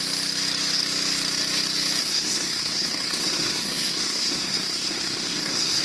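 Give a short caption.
Small petrol engine water pump running steadily at constant speed, pumping water into a flooded rice paddy, with a steady high-pitched hiss over the engine note.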